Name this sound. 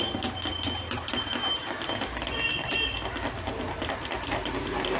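knife scraping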